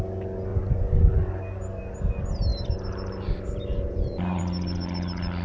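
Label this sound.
engine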